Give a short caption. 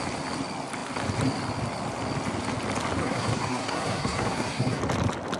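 Mountain bike rolling down a dry dirt trail: knobby tyres running over packed dirt and small loose stones, with steady rattling and small knocks from the bike over the bumps.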